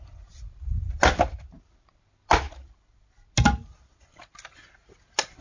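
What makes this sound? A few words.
wood chopping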